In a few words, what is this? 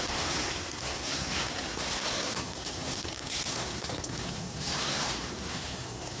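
hatchet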